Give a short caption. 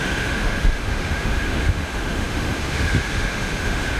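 Wind buffeting the microphone over the steady wash of small waves breaking on a shingle beach.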